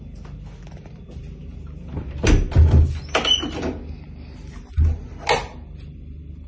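Wooden interior door being unlatched and opened: a few knocks and rattles from the handle and latch, a short squeak, then a dull thump and a sharp click about two seconds later.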